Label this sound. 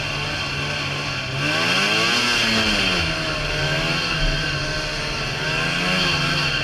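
snowmobile engine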